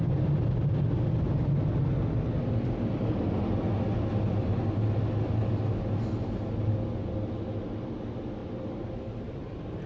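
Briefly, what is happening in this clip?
Car wash air dryers blowing hard on the van.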